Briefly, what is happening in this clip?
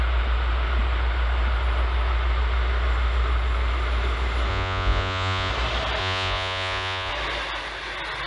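V/Line N-class diesel locomotive passing at speed with a passenger train.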